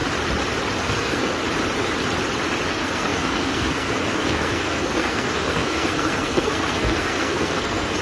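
Small moorland stream trickling over stones, a steady, even rush of water.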